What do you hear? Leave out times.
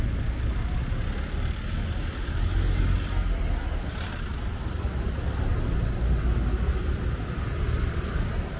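Road traffic on a busy city street.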